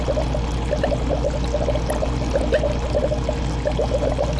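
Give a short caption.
Aquarium water bubbling and trickling steadily, a dense patter of small bubble ticks over a low steady hum.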